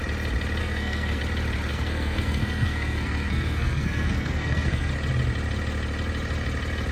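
2021 Porsche 718 Spyder's 4.0-litre flat-six idling steadily.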